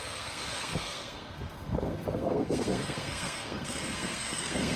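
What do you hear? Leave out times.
City street noise.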